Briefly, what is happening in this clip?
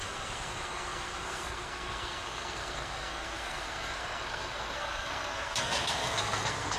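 Road traffic running steadily.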